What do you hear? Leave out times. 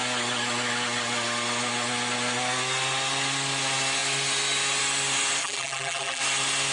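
Simson Star moped's 50 cc single-cylinder two-stroke engine running at high, steady revs.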